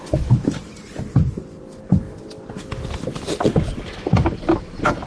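Irregular knocks and thumps, several scattered over a few seconds, with a faint steady hum underneath.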